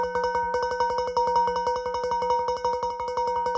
Sound effects > Other
Fingers tapping on metal using a contact mic.